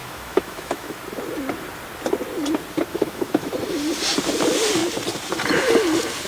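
Racing pigeons cooing: a low, warbling coo repeated about once a second, with short clicks and rustling from a pigeon being handled.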